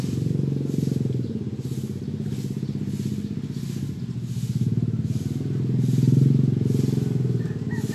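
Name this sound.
motorcycle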